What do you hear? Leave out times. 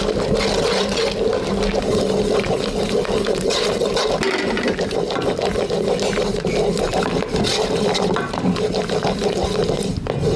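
Wooden spoon stirring and scraping a simmering flour-and-water mixture in an aluminium pot, with many short knocks and scrapes against the pot, over a steady low hum.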